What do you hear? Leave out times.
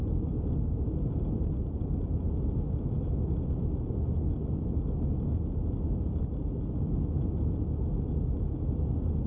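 Airbus A319 cabin noise during the climb after takeoff: the steady low rumble of the jet engines and the airflow past the fuselage, heard from a window seat.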